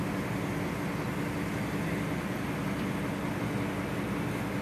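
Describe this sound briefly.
A steady low engine drone with a constant wash of noise, unchanged throughout, and faint indistinct voices beneath it.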